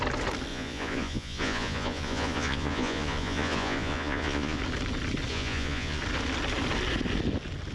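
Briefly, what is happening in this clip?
Wind noise on an action camera's microphone and mountain bike tyres rolling and rattling over a dirt trail at speed.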